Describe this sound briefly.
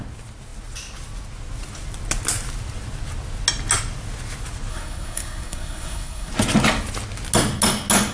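Sharp metal-on-metal taps and clinks as a sharpened old drill bit is worked against the steel shield of a ball bearing at a vise to pry the shield off.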